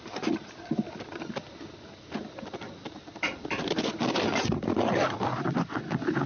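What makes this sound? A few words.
leaves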